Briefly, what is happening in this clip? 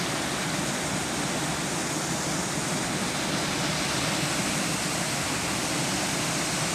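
Waterfall, white water pouring down over rocks in a steady, loud rush of noise.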